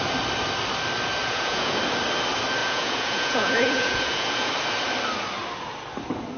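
Vacuum motor running with a steady rush of air and a high whine. About five seconds in it is switched off and winds down, its whine sliding lower as the rush fades.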